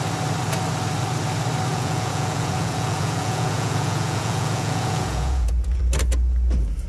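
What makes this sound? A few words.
car engine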